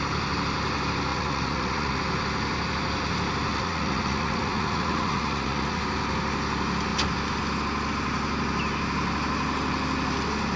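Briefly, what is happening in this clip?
A jeepney's engine running steadily.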